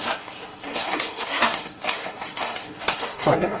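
Wrapping of a trading-card pack crinkling and tearing as it is opened by hand, a dense run of crackles.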